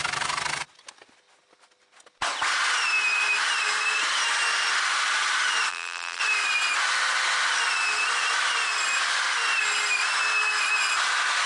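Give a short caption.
Three short spells of hand sawing, a hacksaw cutting a brass rod held in a vise, with quiet and small clicks between them.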